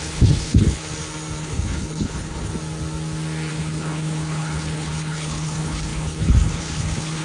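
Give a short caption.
FlyWing FW200 micro RC helicopter hovering, its direct-drive motor and spinning rotor blades making a steady low hum.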